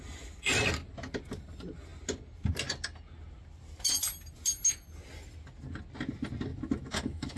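Metal clicks, clinks and a short scrape as a trailer's factory shock absorber is worked free of its mounting bolt by hand. The loudest is a brief scrape about half a second in, followed by a couple of sharp metallic clinks about three and a half to four and a half seconds in.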